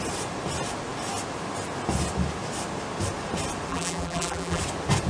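Broad bristle brush scrubbing wet paint onto a stretched canvas: a run of short, faint, scratchy strokes, about three a second, with a couple of soft thumps.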